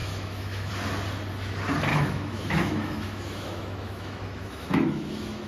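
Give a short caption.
Steady low hum of the paper-wrapping machine, with metal clunks from the paper reel trolley and mechanism as the reel is set in place.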